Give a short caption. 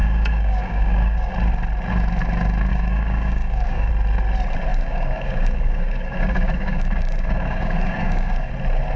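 Suzuki DR200's single-cylinder four-stroke engine running on a rough dirt trail, its pitch rising and falling repeatedly as the throttle is worked on and off. Occasional knocks and clatter come through from the bike over the rough ground.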